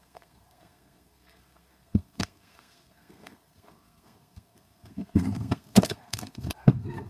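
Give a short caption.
Clinks and knocks of a glass jar being handled: a spoon and a small plastic bottle are set down, a screw lid is put on the jar, and the jar is turned over and set down on the table. The sharp knocks are scattered.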